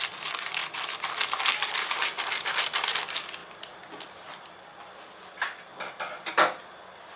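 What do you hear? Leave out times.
Thin plastic film packaging crinkling and rustling as it is handled and cut open with scissors.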